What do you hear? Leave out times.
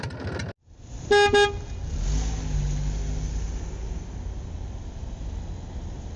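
Tractor engine sound, running with a fast even chug.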